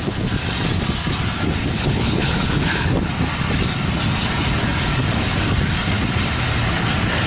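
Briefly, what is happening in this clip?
Passenger coaches of a steam-hauled train rolling past at speed: a loud, steady rumble of wheels on rails, with a few faint knocks.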